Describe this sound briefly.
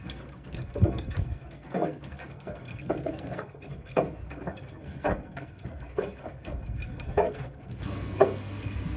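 Siemens front-loading washing machine filling with water and tumbling wet laundry in the drum: irregular splashes and knocks.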